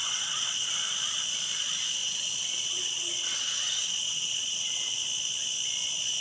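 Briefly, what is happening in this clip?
A chorus of insects in the forest rings steadily and high.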